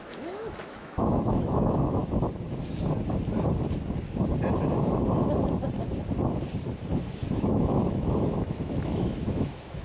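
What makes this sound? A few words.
wind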